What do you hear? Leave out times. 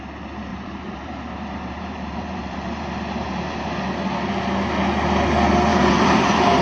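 Road vehicles passing on a highway, the sound swelling as each one comes and goes.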